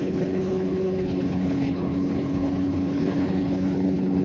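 Riding lawn mower engine running steadily, a constant drone whose note drops slightly about one and a half seconds in.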